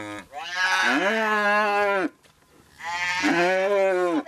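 A calf bawling loudly while its ear is clamped with an ear-tag applicator: two long bawls of about a second and a half each, following the tail of an earlier one.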